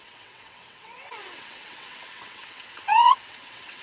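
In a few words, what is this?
monkey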